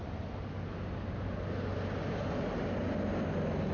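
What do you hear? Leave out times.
Scania V8 truck engine pulling on the road, its note rising steadily between gear changes.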